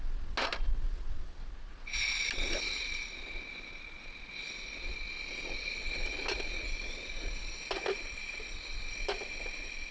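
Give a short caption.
Metal clicks as the pot supports of a folding canister gas camp stove are snapped open.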